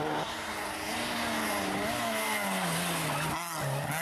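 Rally car engines at high revs, the engine note climbing and dropping through gear changes and lifts off the throttle, with a sudden break about three and a half seconds in where one passing car gives way to another.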